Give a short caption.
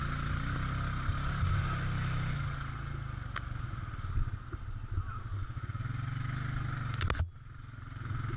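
ATV engine running steadily at trail speed, with the rattle of the machine over rough ground.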